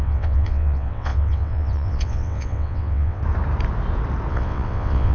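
Butter and finely chopped wild garlic being stirred together in a bowl with a utensil: scattered light clicks of the utensil, over a steady low rumble, with a bird chirping briefly about halfway through.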